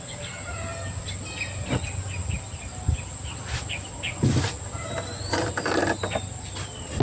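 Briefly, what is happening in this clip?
Insects buzzing steadily and high, with a few light knocks.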